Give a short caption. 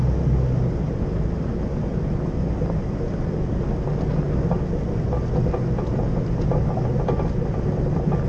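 A Jeep driving slowly over a rough, rocky dirt road: the engine runs with its low note swelling now and then under throttle, and the tyres crunch over gravel with occasional knocks.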